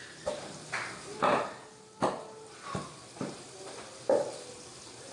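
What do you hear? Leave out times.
Wooden pestle pounding boiled bananas into a mash in a stainless steel pot.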